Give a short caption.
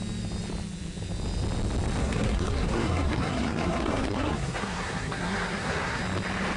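DJI F450 quadcopter's motors and propellers buzzing steadily in flight.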